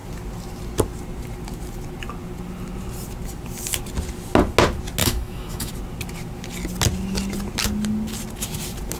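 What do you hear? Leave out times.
2017-18 Donruss basketball cards being handled and sorted by hand: irregular clicks and snaps as cards are flicked, stacked and tapped.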